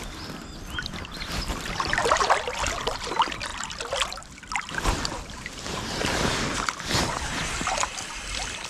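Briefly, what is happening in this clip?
Choppy river water sloshing and lapping around an angler wading deep in the current, coming in irregular surges.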